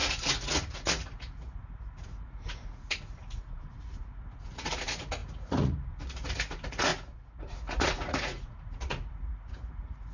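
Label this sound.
card pack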